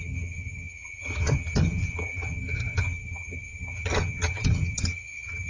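A pointed tool pressing and scraping into a plastic dashboard blank plate to make a hole, heard as scattered sharp clicks: a pair one and a half seconds in, then three or four close together near the end. Behind them runs a steady high-pitched whine over a low hum.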